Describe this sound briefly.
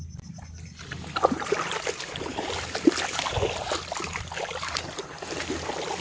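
Shallow water sloshing and splashing.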